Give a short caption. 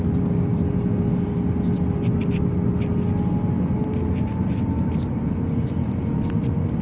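Airbus A320-family airliner cabin noise on descent: the jet engines and airflow give a steady rumble with a hum of several tones.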